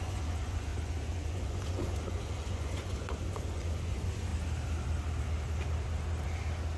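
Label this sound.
car door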